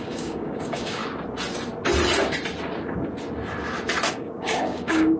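Pages of a paper instruction booklet being leafed through, a series of soft rustles and flicks with a louder rustle about two seconds in.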